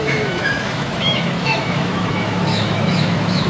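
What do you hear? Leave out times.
Mixed chorus of garden birds: many short, high chirps and calls overlapping throughout, over a steady low hum.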